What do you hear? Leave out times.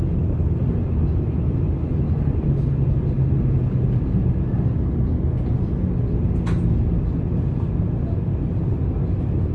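Cabin sound of a Class 707 Desiro City electric multiple unit braking into a station. The running gear gives a low rumble, with a low motor hum that steps down in pitch and fades as the train slows. Three short sharp clicks sound over it.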